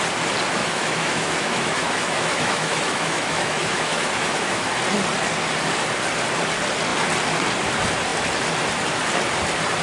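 Steady, even rushing hiss, with two brief sharp clicks: one about seven seconds in and one near the end.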